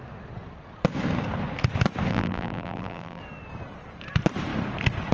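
Fireworks display with sharp bangs of aerial shells bursting over a low rumble. There is a bang about a second in, a quick pair around two seconds, and a cluster of bangs near the end. A brief whistle sounds in the middle.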